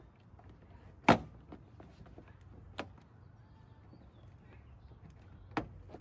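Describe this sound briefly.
Plastic bumper cover of a 10th-gen Honda Civic snapping loose from its retaining clips as it is pried and pulled away from the fender.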